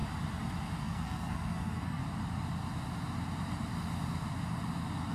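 Steady, unbroken drone of a Claas Lexion 570 combine harvester at work, threshing and unloading barley through its auger, mixed with the engine of the tractor running alongside.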